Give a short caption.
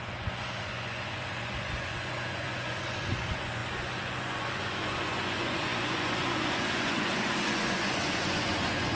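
John Deere 6530 tractor's diesel engine running steadily under load while pulling a Moro four-furrow plough through the soil.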